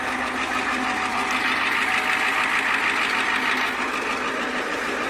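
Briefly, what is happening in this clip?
1993 Ford F-450 Super Duty's engine idling steadily.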